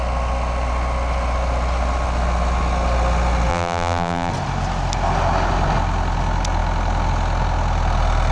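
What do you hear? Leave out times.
Ford farm tractor's diesel engine running steadily under load while pulling a Monosem precision planter.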